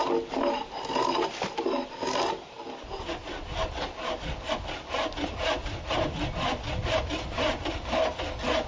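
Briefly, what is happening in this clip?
Drawknife peeling bark off a freshly cut log: repeated scraping pulls of the blade along the wood.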